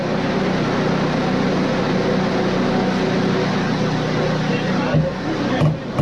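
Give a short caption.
Firefighters working an apartment's wooden entry door open.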